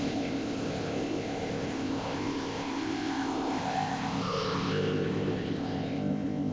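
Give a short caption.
Pro Stock pulling truck's big-block Chevy V8 held at high revs under full load while it drags a weight-transfer sled.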